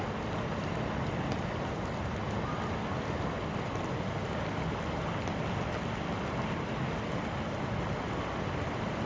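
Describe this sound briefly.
Steady hiss of falling precipitation on a snowy day, with a few scattered sharp ticks of drops landing.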